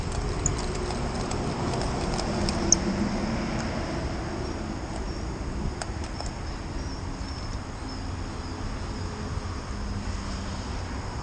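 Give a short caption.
Outdoor background by a river.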